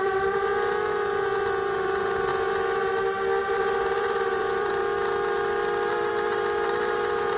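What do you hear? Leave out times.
Quadcopter's electric motors and propellers, heard from the camera on board, giving a steady multi-tone whine.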